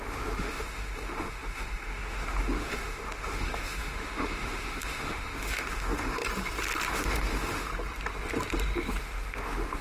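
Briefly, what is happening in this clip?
Water rushing and splashing along a Hobie Cat's hull as the catamaran sails upwind through chop, with wind rumbling on the microphone and scattered sharp splashes of spray.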